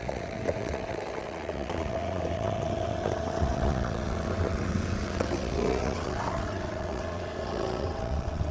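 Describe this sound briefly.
A vehicle engine running steadily at idle.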